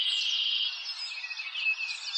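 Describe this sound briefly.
A dense, continuous chorus of many small high-pitched chirping calls, overlapping quick chirps with short trills, and nothing deep underneath.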